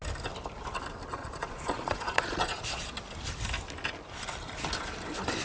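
Fishing reel being cranked to bring in a hooked fish, its gears whirring with small irregular clicks.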